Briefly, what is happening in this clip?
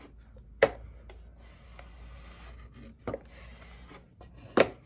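Cotton fabric being folded and smoothed by hand on a tabletop, with a steady rubbing of cloth and a dozen sharp taps and knocks against the table.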